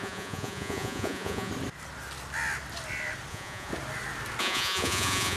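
Crows cawing several times over a steady engine hum, with a louder harsh burst of noise about four and a half seconds in that lasts about a second.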